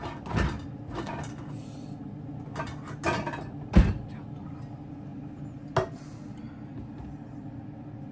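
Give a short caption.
Kitchen clatter: dishes, pots and utensils knocked and set down in a run of sharp clinks and knocks.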